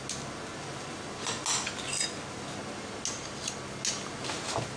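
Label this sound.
cutlery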